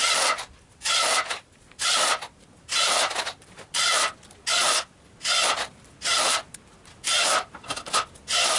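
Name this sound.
impact driver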